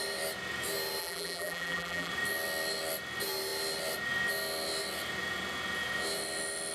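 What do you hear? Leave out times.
Deckel SO cutter grinder's wheel running with a steady whine while grinding relief onto a single-lip cutter.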